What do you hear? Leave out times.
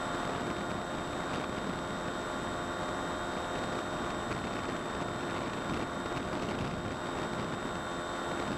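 Ranger FPV model plane's electric motor and propeller running at a steady cruise throttle: a multi-tone whine over rushing air, recorded by the plane's onboard camera.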